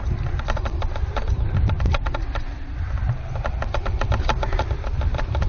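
Running footfalls on a dry grass trail, a quick, steady series of knocks about four or five a second, with wind rumbling on the helmet-mounted microphone.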